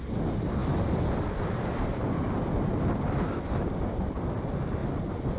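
Strong wind buffeting the microphone: a loud, unbroken rush of noise without any clear tone.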